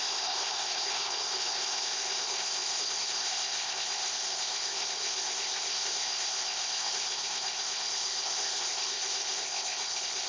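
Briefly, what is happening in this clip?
Small electric chaff cutter (mini toka) running, its belt-driven cutter wheel chopping dry straw that is hand-fed into it: a steady motor whine and hum under the rough chopping noise.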